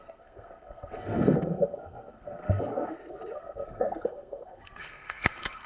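A child swimming underwater, heard through a submerged camera: muffled rumbling and gurgling of water and bubbles, with a thump about two and a half seconds in. A few sharp splashes come near the end as the camera breaks the surface.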